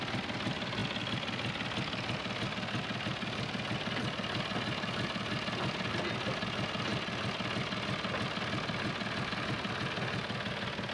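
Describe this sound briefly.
John Deere 5200 tractor's three-cylinder diesel engine running steadily at idle.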